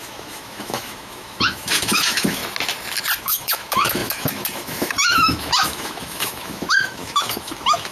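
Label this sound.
puppy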